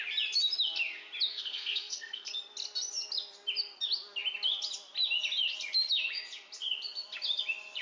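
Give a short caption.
Small birds chirping and twittering in a dense chorus, many short overlapping calls with no pause.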